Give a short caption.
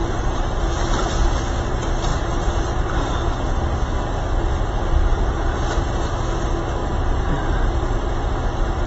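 Hands handling a wreath of deco mesh and tinsel branches.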